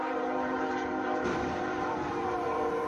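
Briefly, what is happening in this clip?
Locomotive air horn sounding one long, unbroken warning blast, a chord of several steady tones, for a level crossing with a tractor-trailer on it.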